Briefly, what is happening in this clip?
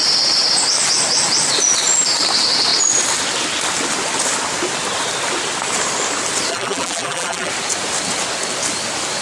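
Shallow mountain stream running over rocks: a steady rushing hiss.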